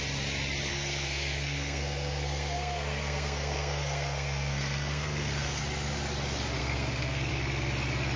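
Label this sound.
tractor engine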